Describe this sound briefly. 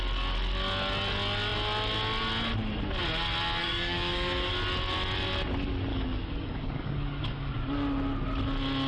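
Race car engine heard from inside the cockpit at full throttle, its pitch climbing in long sweeps and dropping sharply several times as the driver shifts gears and lifts.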